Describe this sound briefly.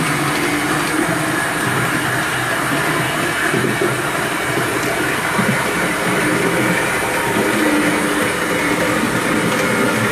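HO-scale model freight train running along its track: a steady whir of the Roco DB class 212 diesel locomotive model's motor and the rolling of the wagons' wheels on the rails, with a few light clicks.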